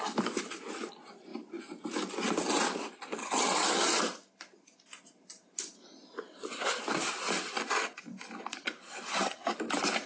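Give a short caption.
Brown cardboard shipping carton being torn open by hand and its flaps pulled apart, with irregular tearing, scraping and rustling of cardboard.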